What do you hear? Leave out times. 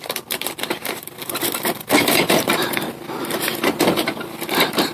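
Paper mail and envelopes rustling and scraping as they are pushed through a metal door mail slot, with irregular knocks and clacks from the slot's flap.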